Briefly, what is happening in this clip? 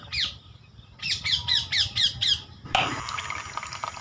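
Short chirps from birds.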